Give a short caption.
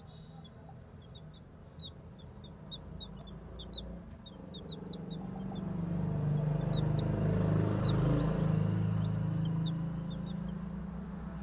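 Domestic chicken chicks peeping: many short high peeps scattered throughout, over a low rustling rumble that swells at times.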